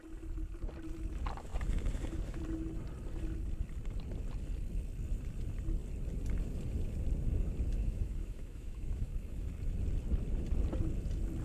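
Mountain bike riding fast down a leaf-covered dirt trail, picked up on a helmet camera: a steady heavy rumble of tyres and wind on the microphone, with occasional knocks from the bike over bumps. A short low hum comes and goes several times.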